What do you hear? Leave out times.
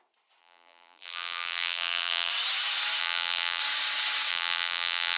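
Power drill spinning a soapy-water-soaked rag on a rod inside a freshly honed small-block Chevy 400 cylinder bore, cleaning out the honing grit.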